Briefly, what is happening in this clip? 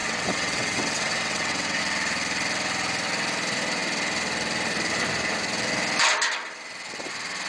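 Small petrol engine of a Dori Hercule power barrow running steadily as the barrow works.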